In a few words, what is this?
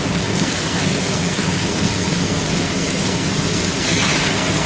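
frying onions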